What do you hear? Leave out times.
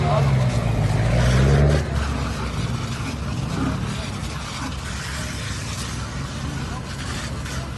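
Steady low hum of a fire engine's running engine at a burning city bus, under people's voices.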